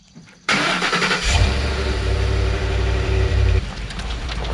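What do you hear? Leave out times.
Ford F-150 pickup's engine starting.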